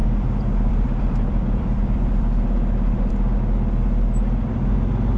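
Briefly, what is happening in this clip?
Tractor-trailer's diesel engine running steadily as the truck drives, heard from inside the cab: a steady low drone.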